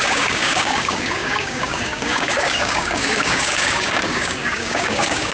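Canal water trickling through a large fish net trap, faint and steady, with scattered light ticks.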